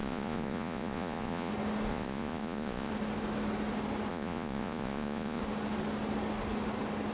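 Steady room noise with no speech: an even hiss over a low, steady hum and a thin high whine, the kind left by air conditioning and an open microphone.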